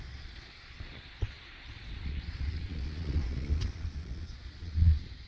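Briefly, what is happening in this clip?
Outdoor rural ambience: wind rumbling on the microphone.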